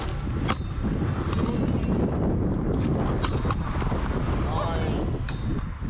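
Stunt scooter wheels rolling on tarmac under a heavy rumble of wind on the action camera's microphone, with a few sharp clacks from the deck and wheels.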